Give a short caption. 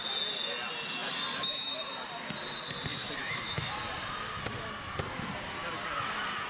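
Volleyball bouncing several times on a hardwood court floor over a babble of many voices echoing in a large hall.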